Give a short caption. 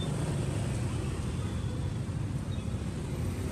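Street ambience dominated by road traffic: a steady low rumble of passing vehicles.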